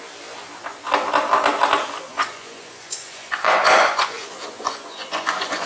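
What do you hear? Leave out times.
Hand screwdriver working screws out of a plastic TV back cover.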